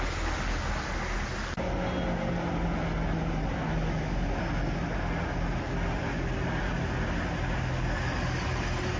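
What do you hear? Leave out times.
Diesel engines of heavy articulated lorries, DAF and Scania tractor units hauling refrigerated trailers, running as they pull slowly past: a deep, steady rumble. The pitch of the rumble shifts abruptly a few times as one truck gives way to the next.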